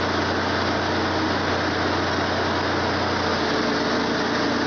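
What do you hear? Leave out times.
Wood-Mizer LT15 bandsaw mill's gas engine running steadily as the saw head travels along a pine log.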